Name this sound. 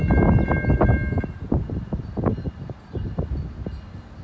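train horn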